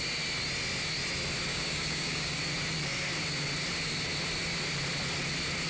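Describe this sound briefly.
Syma X5C quadcopter's brushed motors and propellers whining steadily in flight, picked up loud and close by the drone's own onboard camera. The pitch wavers a little as the throttle shifts.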